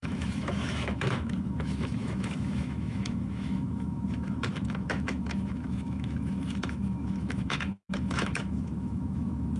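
Light clicks and knocks of watercolor paint tubes being handled in their boxed set, over a steady low hum. The sound cuts out completely twice for a split second.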